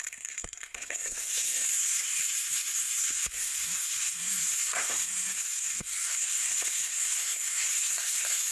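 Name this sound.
frying food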